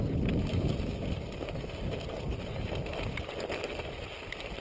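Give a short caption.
Univega Terreno 100 hybrid bike rolling fast over a gravel dirt track: tyre noise on loose stones with frequent sharp clicks and rattles over bumps, and wind buffeting the camera microphone in low gusts.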